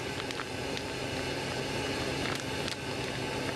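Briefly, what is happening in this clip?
Oil deep-frying in a rectangular aluminium mess tin over a gas camp stove: a dense sizzle with many small crackles, over the burner's steady hiss.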